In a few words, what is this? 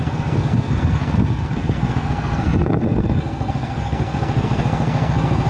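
motorcycle engine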